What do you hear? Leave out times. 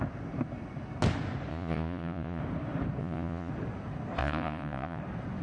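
Fireworks display: a continuous barrage of aerial shell bursts, sharp bangs following each other closely over a steady rumble. A few of the bursts trail off in a fading hiss.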